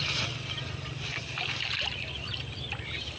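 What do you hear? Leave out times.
A hooked fish hauled out of the water through water hyacinth onto the bank.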